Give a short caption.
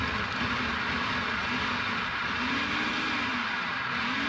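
Electric food processor running steadily, its chopping blade whirling through yellow squash.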